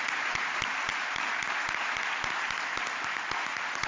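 Large audience applauding, with many sharp single claps standing out over the steady clapping.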